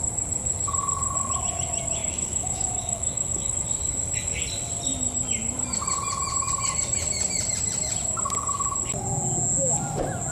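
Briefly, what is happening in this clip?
Steady high-pitched, pulsing insect trill, with scattered short chirps and brief whistled notes from small birds.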